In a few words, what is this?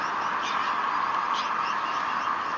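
cygnet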